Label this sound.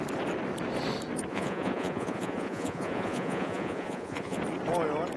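wind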